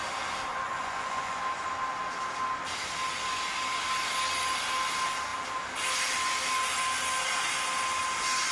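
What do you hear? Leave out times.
Loaded coal hopper wagons rolling slowly past on the rails.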